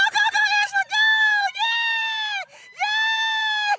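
A high-pitched voice laughing in quick, wavering pulses, then letting out three long, held squeals of excitement.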